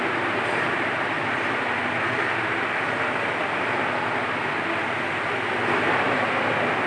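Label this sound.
background noise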